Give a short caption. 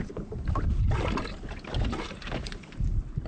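Small waves lapping against a fishing kayak's hull, with irregular knocks and small clicks from tackle being handled on board.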